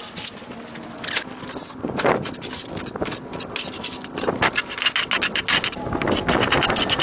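Scraping and rustling with many quick clicks and knocks from yard work in mulch and soil, louder strokes about two and four and a half seconds in.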